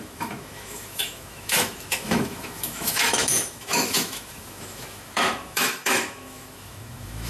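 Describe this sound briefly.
Irregular metallic clinks and knocks of a hand tool on the snowblower's steel skid plate and housing as the skid-plate bolts are adjusted, with two quick runs of clicks later on.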